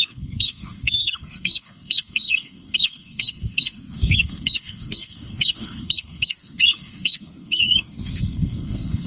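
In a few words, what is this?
fighting animals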